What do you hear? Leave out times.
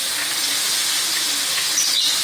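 Leafy greens frying in oil in a wok.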